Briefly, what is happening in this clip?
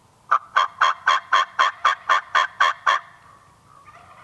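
Wild turkey hen yelping: a run of about seven evenly spaced notes.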